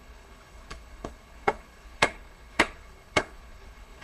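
A blade chopping into a coconut to open it: six sharp blows about half a second apart, the middle ones the loudest.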